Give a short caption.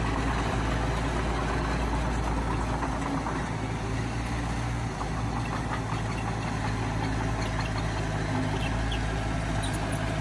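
Heavy diesel earthmoving machinery engine running steadily, with faint light clicks and clatter over the engine hum.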